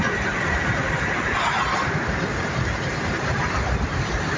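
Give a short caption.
Steady, loud road and wind noise inside a moving car.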